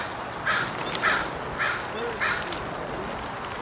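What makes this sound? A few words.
bird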